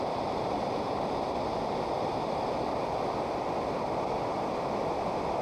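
River in flood, a torrent of fast brown floodwater rushing steadily below, with a constant full-bodied rush and no let-up.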